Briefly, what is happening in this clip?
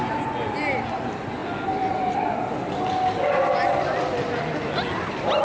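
Dogs barking and yipping over the chatter of a crowd.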